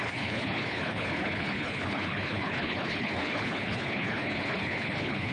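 Steady, loud rushing of a muddy flash flood surging down a steep, rocky mountain gully.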